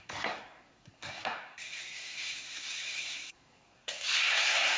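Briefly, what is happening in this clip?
Sliced onion sizzling in oil in a frying pan, a steady hiss, with light knocks of a utensil stirring the onion.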